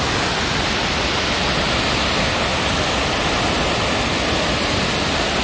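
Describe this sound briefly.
Waterfall making a steady, unbroken rushing noise.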